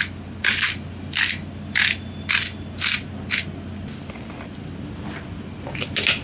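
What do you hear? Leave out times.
A small shaker of salt and pepper shaken over food, the grains rattling in short quick strokes. The strokes come in two runs of about eight each.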